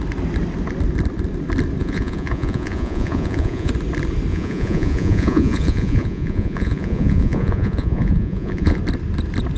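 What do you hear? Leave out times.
Steady wind rush on the microphone and tyre rumble from a rider rolling along an asphalt bike lane, with small rattles and knocks throughout.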